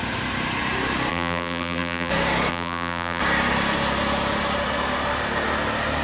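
A motor vehicle's engine running as it goes by, with a low hum that grows louder to a peak around the middle and then fades.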